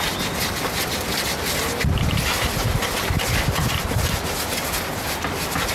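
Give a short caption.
Hands shaping balls of soft dough on a floured wooden board.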